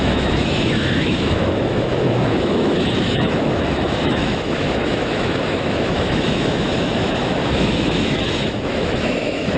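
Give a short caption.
Freefall wind rushing over a skydiver's camera microphone: a loud, steady roar of buffeting air.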